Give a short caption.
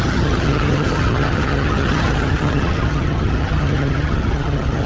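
City street noise with a vehicle passing.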